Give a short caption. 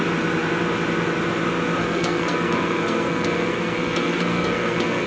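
Twin Yamaha 85 hp outboard motors running steadily at cruising speed, a constant engine drone over rushing water noise.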